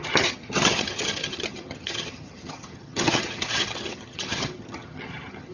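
Beads being handled and picked through while they are threaded onto choker wire: rustling with small clicks, in several short spells.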